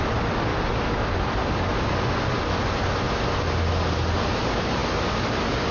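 Steady outdoor wind noise, an even rushing hiss, with a brief low rumble of a gust on the microphone about four seconds in.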